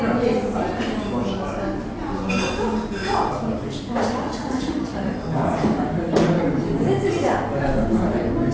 cologne, stadtgarten, atelier kaler
vernissagepublikum im ateier von m.kaler
stereofeldaufnahmen im september 07 nachmittags
project: klang raum garten/ sound in public spaces - in & outdoor nearfield recordings
2 May